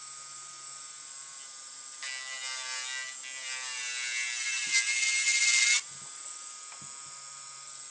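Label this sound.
nail drill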